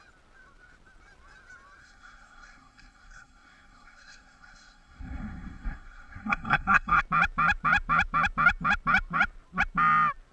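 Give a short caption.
Geese honking.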